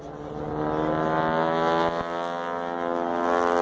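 Propeller engine of a red aerobatic plane running hard through its manoeuvres, a steady droning note that grows louder over the first second and a half as the plane comes nearer, its pitch bending slightly.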